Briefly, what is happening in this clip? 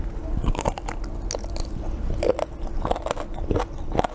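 Close-up crunchy biting and chewing of crisp fried food, a continuous stream of crackly crunches, over a faint steady hum.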